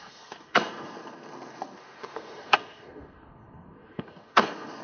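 Skateboard wheels rolling on concrete, broken by sharp board claps from pops, ledge contact and landings: one at the start, then three louder ones about two seconds apart. The rolling drops away briefly past the middle while the board is in the air.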